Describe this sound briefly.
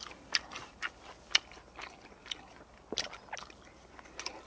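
Chewing a mouthful of food, with irregular sharp wet clicks and smacks from the mouth.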